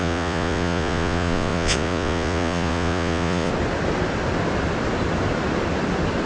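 Steady, even rushing hiss of outdoor background noise, with one sharp click about one and a half seconds in.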